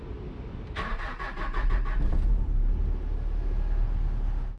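Mazda Bravo B2600 pickup's four-cylinder engine being started: a low rumble, then a short run of rapid clatter about a second in as it catches, settling into steady running that grows louder.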